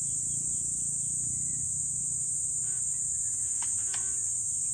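Insect chorus from roadside trees and brush, a steady high-pitched drone that does not let up.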